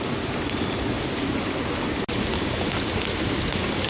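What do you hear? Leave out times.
Wood campfire crackling and popping under a wok, over a steady hiss.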